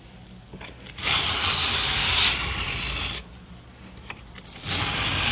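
A Mora Bushcraft Forest knife's Scandi bevel scraping across a coarse, fast-cutting whetstone in slow, edge-leading cutting strokes. There is one stroke of about two seconds, and a second one starts near the end. These single cutting passes take the burr off and finish the edge.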